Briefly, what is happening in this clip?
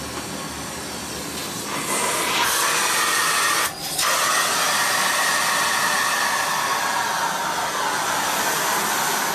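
Miele Blizzard CX1 bagless canister vacuum cleaner running, its hose and upholstery nozzle sucking along a fabric sofa. The rush of air swells and drops several times as the nozzle is pressed onto and lifted off the upholstery, with short knocks and rubs of the tool on the fabric.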